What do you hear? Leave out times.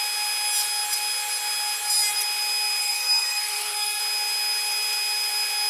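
Table saw motor running with a steady whine while it cuts a wooden board.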